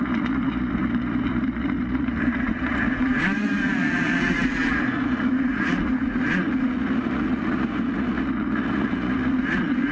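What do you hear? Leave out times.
Vehicle running at speed, heard close to its front wheel.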